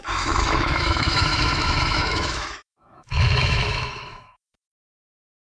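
Lion roaring twice: a long, deep roar of nearly three seconds, then a shorter one.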